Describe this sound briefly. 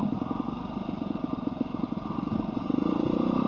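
Husqvarna dirt bike engine running under way, its pitch rising and falling over and over as the throttle is worked.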